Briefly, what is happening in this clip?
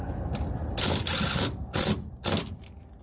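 A power drill driving a self-tapping screw into the chassis frame to fasten a ground wire, in three short bursts of spinning with a brief last one, after some quieter handling clicks.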